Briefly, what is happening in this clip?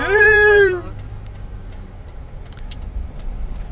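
Steady low rumble of a vehicle on the move, heard from inside the van's cabin.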